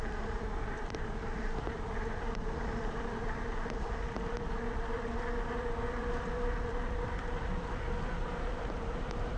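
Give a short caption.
Wind rushing over the microphone with a steady hum from a mountain bike's tyres rolling fast on pavement.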